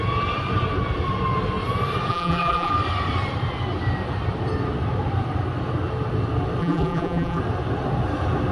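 Large mining wheel loader and haul truck running, with a steady heavy diesel rumble. A wavering machine whine rises and falls over the first four seconds or so and fades out about five seconds in.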